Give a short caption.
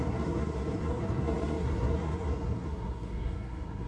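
CSX freight train's diesel locomotive horn, a multi-note chord, sounding a long blast, a short one and another long one as the train approaches and passes, with a bell ringing between the blasts. After the last blast the freight cars rumble and clatter past on the rails.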